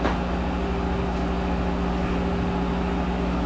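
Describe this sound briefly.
Monarch 10EE lathe running with a steady hum and a low steady tone.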